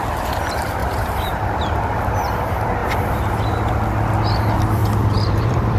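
Bike tyres and two dogs' paws crunching along a gravel path: a steady gritty rustle with a footstep-like patter that slowly grows louder.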